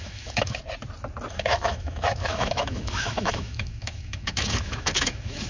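Keys jangling and scraping, with scattered small clicks, as a key is put into the ignition.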